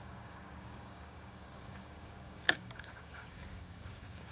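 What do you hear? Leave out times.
High-voltage discharge sizzling steadily as it burns a Lichtenberg figure into plywood wet with baking soda solution, over the hum of the microwave oven transformer.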